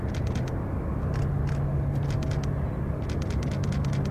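Airbus A321neo's Pratt & Whitney PW1100G geared turbofan engines running at low taxi power: a steady low rumble and hum that rises slightly in pitch about a second in, with scattered faint clicks over it.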